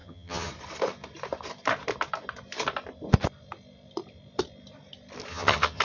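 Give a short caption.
Eggs being put by hand into a plastic basin of salt water: a run of light clicks and knocks of shell against shell and against the plastic, with small splashes.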